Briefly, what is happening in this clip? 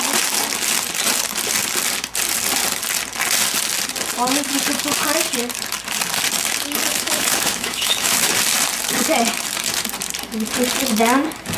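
Red gift wrapping paper crinkling and crumpling as a present is torn open by hand, an irregular run of rustles and crackles.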